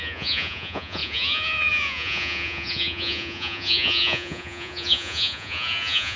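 Domestic cat meowing at a person, begging for food because it is hungry: a falling call right at the start and a longer, arched meow about one and a half seconds in.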